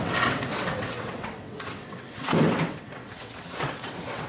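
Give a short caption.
Dry broomcorn straws rustling and twine being pulled as a broom head is tied and braided by hand.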